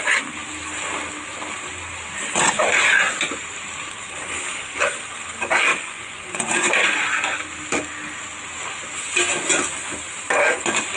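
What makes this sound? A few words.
spoon stirring pot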